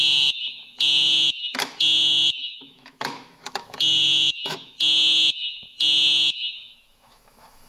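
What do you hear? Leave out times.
Simplex fire alarm horn sounding the code-3 temporal pattern: three short blasts, a pause.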